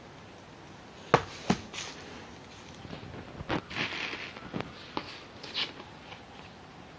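Cardboard album packaging handled by hand: a scattering of soft taps and knocks, with a short rustle in the middle, as the album sleeve and case are shifted and set down.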